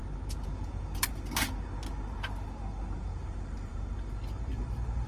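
Light clicks and taps of small items being handled at a cabinet while putting on makeup, a handful scattered through, the loudest pair about a second in, over a steady low hum.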